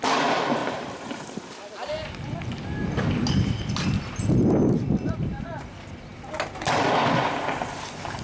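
Three loud bangs like gunshots, each echoing for about a second: one near the start, then two close together near the end. A low rumbling runs under them from about one and a half seconds in.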